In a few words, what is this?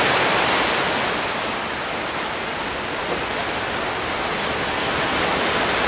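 noise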